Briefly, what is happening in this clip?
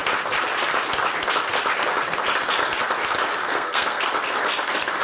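A room full of people applauding, many hands clapping together.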